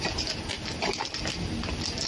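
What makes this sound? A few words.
parrot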